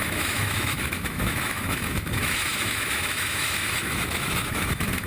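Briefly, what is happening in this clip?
Freefall wind rushing over a skydiver's body-worn camera microphone.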